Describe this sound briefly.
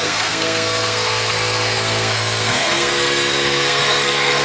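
Corded electric drill running under load as it bores into a wall, in long continuous stretches.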